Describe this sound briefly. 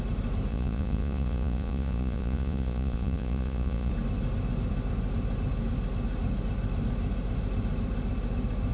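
CP class 1400 diesel-electric locomotive idling steadily at a standstill.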